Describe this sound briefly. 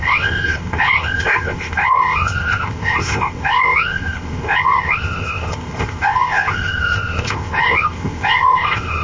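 Five-day-old Labrador retriever puppies squeaking and whimpering while nursing.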